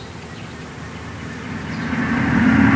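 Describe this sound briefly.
Honeybees buzzing around a hive entrance.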